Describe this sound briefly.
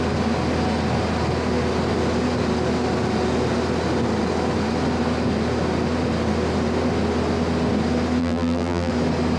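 Mensch sand bedding truck running with its side conveyor belt going, throwing sand into freestalls.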